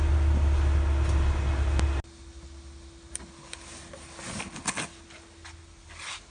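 A loud low rumble for about two and a half seconds that cuts off suddenly, then a steady hum with a few sharp clicks as the handle of a uPVC door is worked and the door is opened.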